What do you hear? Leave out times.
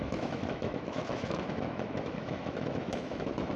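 Many fireworks and firecrackers going off at once across a city: a loud, continuous crackling and popping with many sharp bangs.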